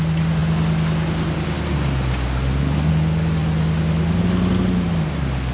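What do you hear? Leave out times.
Land Rover Discovery's V8 engine, with a tuned camshaft, working under load.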